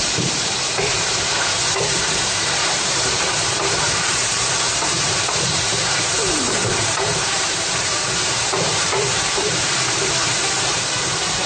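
Food sizzling in hot oil in a pot while being stirred with a metal spatula, with a steady hiss and a dozen or so irregular clinks of the utensil against the pot.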